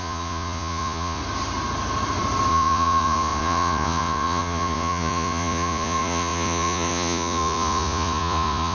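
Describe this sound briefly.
Class 67 diesel locomotive 67014.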